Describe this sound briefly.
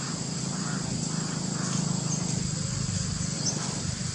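Steady high-pitched drone of an insect chorus, holding two pitches.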